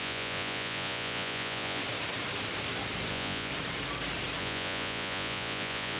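Steady wet hissing of hands and a sponge rubbing a large clay jar as it spins on a potter's wheel, with faint scattered ticks.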